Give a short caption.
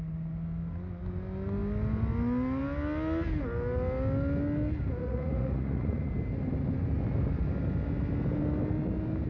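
Motorcycle engine running under way, its pitch climbing as it accelerates and dropping sharply at several gear changes, with low wind rumble throughout.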